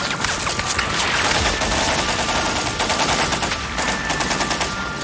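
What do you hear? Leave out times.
Battle gunfire: a dense run of rapid, overlapping small-arms shots, a continuous fusillade.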